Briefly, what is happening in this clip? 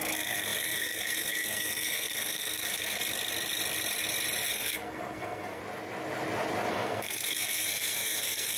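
A power tool spins a small abrasive disc on a mandrel against the deck face of an engine cylinder head, grinding the surface clean. There are four spells of harsh, high-pitched grinding while the disc bites the metal.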